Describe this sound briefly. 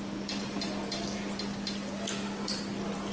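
Close-miked wet eating sounds: lip-smacking, chewing and sticky squelches of fingers working rice and fish curry, with many small clicks.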